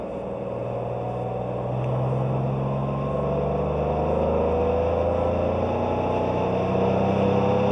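Porsche 911 Carrera 3.2's air-cooled flat-six engine running on the move, its note climbing slowly as it pulls harder from about two seconds in.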